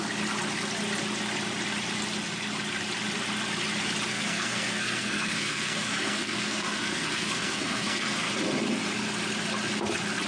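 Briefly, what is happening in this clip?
Sink tap's shower-head spray running steadily over a cuttlefish and the cook's hands as it is rinsed on a cutting board. A few sharp knocks stand out.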